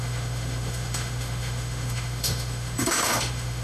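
A brief clatter of kitchen utensils or cookware about three seconds in, with a smaller click just before it, over a steady low hum.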